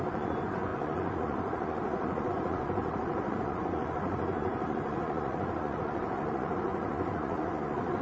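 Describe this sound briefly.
Whirlpool Stainwash 6.2 kg top-loading washing machine on its spin cycle, a steady mechanical drone from the drive: the sound of a faulty gearbox and two worn drum bearings.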